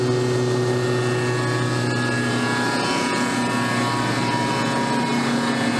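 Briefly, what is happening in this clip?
Trailer-mounted Woodchuck WC12A wood chipper running, its Deutz four-cylinder diesel engine at a steady speed with a constant hum and drone.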